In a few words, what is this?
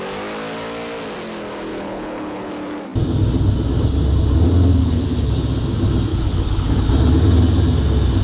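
truck engine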